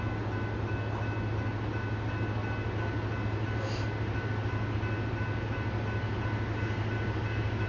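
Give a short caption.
Norfolk Southern diesel locomotive approaching, its low engine rumble growing steadily louder as the train draws near.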